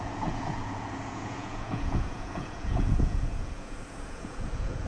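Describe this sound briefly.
Yodo Line diesel train running along the track, a steady low rumble with wheel noise and a high, steady squeal.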